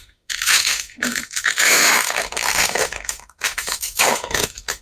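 Foil booster-pack wrapper of a Disney Lorcana trading card pack crinkling and crackling in the hands as it is worked open, in a run of bursts loudest about two seconds in.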